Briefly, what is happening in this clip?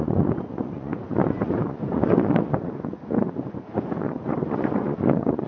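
Indistinct talk in the background, with wind noise on the microphone.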